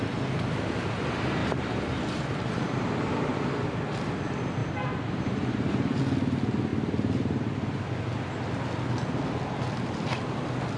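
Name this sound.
traffic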